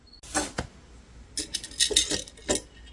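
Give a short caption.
Small steel chain clinking and jangling against a sheet-metal toy dragline bucket as it is hooked on by hand.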